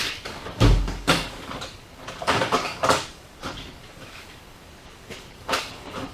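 Steel hand tools and metal parts being handled and set down on a workbench: a few separate clanks and knocks, the loudest about a second in with a dull thump.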